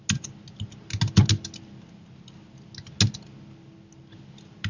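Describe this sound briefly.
Computer keyboard being typed on in several short bursts of keystrokes with pauses between.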